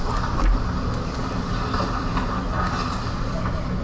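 A movie soundtrack playing through an LG GA6400 LED TV's built-in speakers at maximum volume: steady noise with one low thump a little under a second in.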